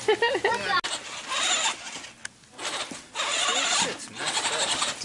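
Short high-pitched voice sounds, then rustling handling noise, with a person starting to speak near the end.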